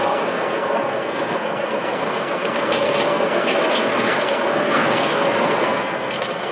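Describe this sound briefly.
An engine running steadily under heavy hiss.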